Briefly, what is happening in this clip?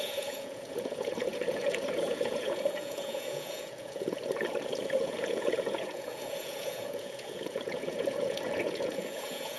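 Scuba diver breathing through a regulator underwater, heard through the camera housing: a brief high hiss on each inhalation.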